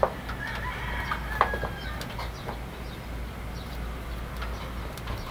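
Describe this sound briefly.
A rooster crowing several times.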